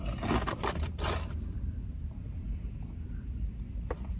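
Paper fast-food bags and wrappers being handled: light rustling with a few sharp clicks and taps, about a second in and again near the end, over a steady low hum.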